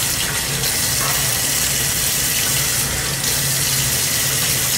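Hot water from a bathroom faucet running steadily into a sink and over a revolver cylinder held in the stream.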